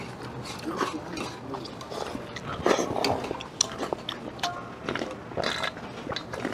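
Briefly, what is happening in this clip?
Eating noises at a table: metal chopsticks clicking against metal noodle bowls, with mouth sounds of chewing and slurping cold naengmyeon noodles.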